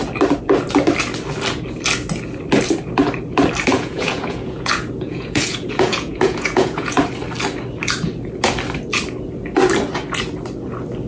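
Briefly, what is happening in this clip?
A person eating noodles with the mouth close to the microphone: slurping, chewing and lip smacks come as many short, irregular sounds throughout.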